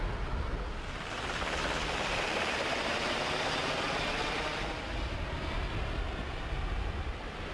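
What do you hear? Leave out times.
Wind buffeting the microphone over breaking ocean surf, with a helicopter flying at a distance.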